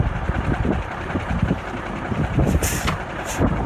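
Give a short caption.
Heavy diesel truck engines running under a continuous mechanical rumble, with scattered knocks and clanks throughout.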